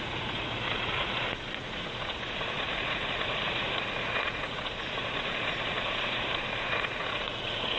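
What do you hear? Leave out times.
Raw chicken leg quarters sizzling in a hot cast-iron pot, a steady hiss with scattered crackles.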